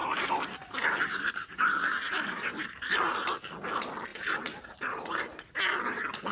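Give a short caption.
Phu Quoc ridgeback puppies growling and snarling as they wrestle in play, in rough uneven bursts.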